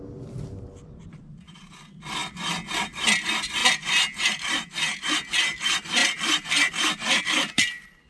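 Hand bow saw cutting through a thin wooden branch in rapid, even strokes, about four a second. The sawing starts about one and a half seconds in and stops suddenly near the end as the cut finishes.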